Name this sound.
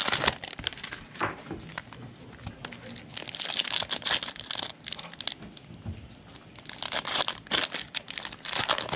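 card pack wrapper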